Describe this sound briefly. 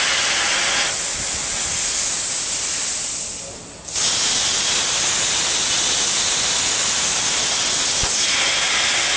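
CNC plasma cutter torch cutting 11-gauge mild steel: a loud, steady hiss of the arc and air jet.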